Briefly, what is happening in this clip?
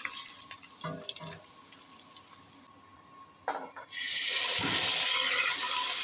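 Sliced onions, green chilies, ginger and garlic sizzling and frying in hot oil in a stainless steel pot, with a spatula scraping and tapping against the pot.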